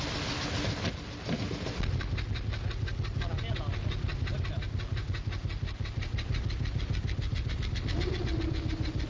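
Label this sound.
boat engine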